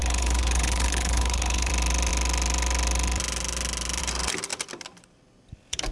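A steady low mechanical hum that cuts off about four seconds in, followed by a few short faint clicks.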